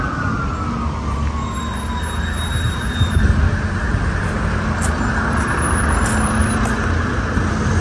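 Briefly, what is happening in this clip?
Road traffic passing on a city street.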